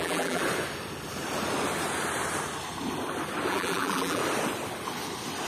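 Waves washing in, rising and fading about every two seconds.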